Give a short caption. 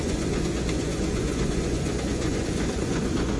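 Tractor and combine harvester diesel engines running steadily in the field.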